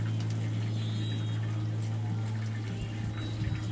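Battered zucchini and bell pepper strips deep-frying in a pan of hot oil: the oil bubbling and sizzling steadily, over a steady low hum.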